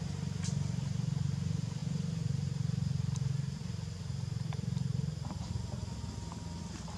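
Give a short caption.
Outdoor ambience.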